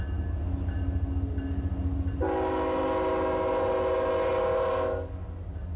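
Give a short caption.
Diesel freight locomotive horns.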